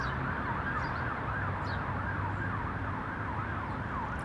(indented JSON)
{
  "title": "Contención Island Day 17 inner southeast - Walking to the sounds of Contención Island Day 17 Thursday January 21st",
  "date": "2021-01-21 10:04:00",
  "description": "The Poplars High Street Little Moor allotments\nIn the lee of a large bush\nand in the company of house sparrows\nTwo sets of feeders\ndunnocks blackbirds and blue tits\nMelting snow\nwater dripping wherever I look",
  "latitude": "55.00",
  "longitude": "-1.61",
  "altitude": "64",
  "timezone": "Europe/London"
}